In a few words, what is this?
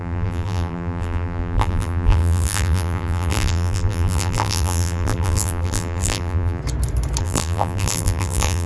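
cardboard box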